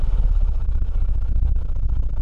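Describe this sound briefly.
Small engine of a homemade off-road go-kart running loud and rough as the kart is driven over dirt.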